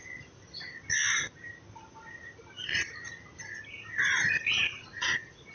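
Small birds chirping in short calls, mixed with a metal spatula stirring and scraping potatoes in a wet curry in a pan, in a few brief bursts.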